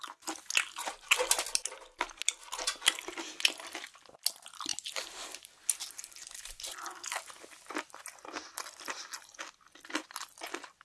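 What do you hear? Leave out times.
Close-miked eating sounds of a person chewing grilled webfoot octopus (jukkumi) coated in spicy sauce: a steady run of small quick mouth clicks and smacks.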